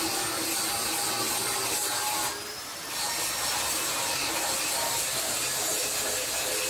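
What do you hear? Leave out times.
Handheld angle grinder grinding a steel knife blade.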